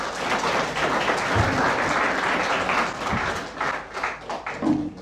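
Audience applauding at the close of a speech, a dense patter of many hands clapping that dies away near the end.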